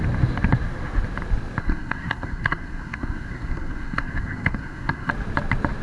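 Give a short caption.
Mountain bike rolling over a paving-stone path: a low tyre rumble with irregular sharp clicks and rattles from the bike jolting on the stones.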